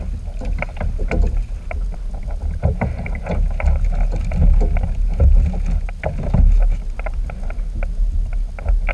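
Splashing from a hooked redfish thrashing at the surface beside a kayak, with water slapping the hull and irregular clicks and knocks. A strong, swelling low rumble of wind on the microphone runs underneath.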